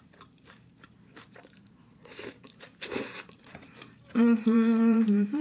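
Close-up eating sounds: quiet chewing with wet mouth clicks from a mouthful of rice vermicelli noodles and two short slurps. About four seconds in comes a loud, steady hummed 'mmm' with the mouth full, held for about a second and stepping up in pitch at the end.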